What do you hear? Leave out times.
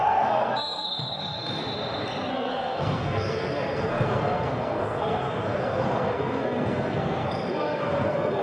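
Basketball bouncing on a gym's hardwood floor during play, among many overlapping voices of players and onlookers, echoing in a large hall.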